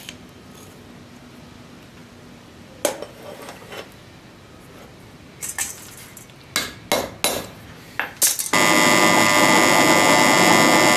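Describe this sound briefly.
Steel scriber scratching marking lines against a square, in short runs of strokes, with sharp clicks and knocks of steel tools being set down on the anvil.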